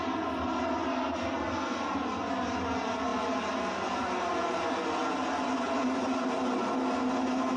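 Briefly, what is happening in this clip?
Harrier jump jet's Pegasus turbofan running steadily as the jet hovers, a continuous loud jet noise.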